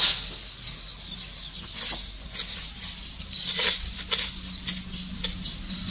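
Leaves and stems rustling and a small hand hoe scraping and chopping in dry soil as peanut plants are dug up and pulled, in irregular scratchy bursts. A low steady hum sits underneath and grows in the last couple of seconds.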